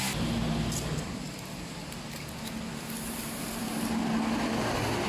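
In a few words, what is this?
traffic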